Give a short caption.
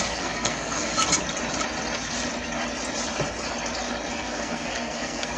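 Steady rushing background noise with a faint hum and a few soft clicks.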